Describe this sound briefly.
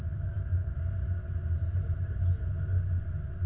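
Steady low rumble on the Airbus A330-200 flight deck as the airliner rolls along the runway, with faint steady tones above it.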